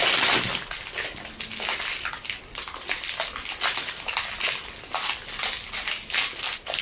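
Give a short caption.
Small plastic sachets of diamond-painting drills crinkling and rustling as they are handled and leafed through by hand, the bags being checked and counted.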